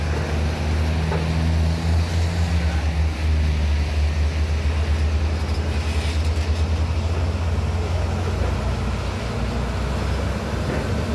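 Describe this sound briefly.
Heavy diesel truck engines running as trucks drive off a ferry and up the ramp. A deep, steady engine drone continues throughout.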